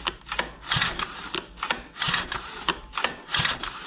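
A GX35-clone four-stroke engine's recoil starter being pulled over and over with no fuel in the tank, a rattling clatter about twice a second as the engine turns over without firing. The engine is being cranked dry so the oil works into the bearings and piston before its first start.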